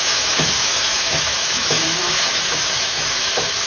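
Chopped chicken breast sizzling in oil in a frying pan, with a few light clicks of a spatula against the pan as the pieces are tossed.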